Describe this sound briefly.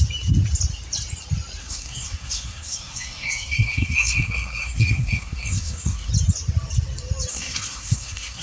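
House crows cawing.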